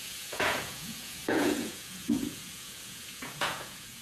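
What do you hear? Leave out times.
Wooden spatulas scraping and knocking against a large pan as cooked pork and vegetable stew is scooped out, with scattered sharp clacks.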